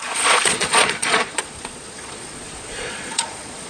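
An AR-15-pattern rifle (FN15 in 300 Blackout) being handled: a quick run of metallic clicks and rattles from its action and magazine in the first second and a half, then one sharp click about three and a half seconds in.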